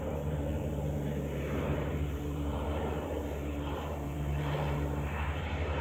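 Canadair CL-415 water bomber's turboprop engines running with a steady drone.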